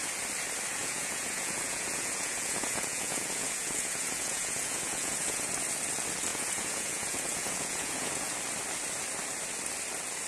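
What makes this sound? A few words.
rain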